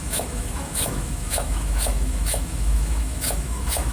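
A large kitchen knife slices a lemongrass stalk into thin rings on a round wooden cutting board. Each cut is a sharp tap of the blade on the wood, coming about two a second, with a short pause about halfway through.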